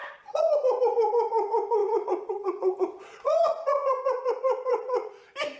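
A man's put-on, exaggerated laugh, an attempt at SpongeBob's laugh. It comes as two long runs of rapid staccato 'ha-ha-ha' pulses, each sliding slowly down in pitch.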